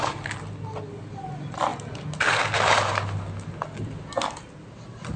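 Ice cubes being taken by hand from a plastic bowl and dropped into a blender jar of milk: several short crunching rattles, the longest about halfway through.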